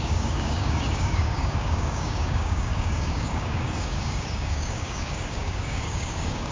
Berlin Dresdener Str, Waldemarstr. - starlings on construction cranes
starlings on construction cranes. a bunch of new appartment houses have been built here recently. former berlin wall area, they call it now engelshöfe.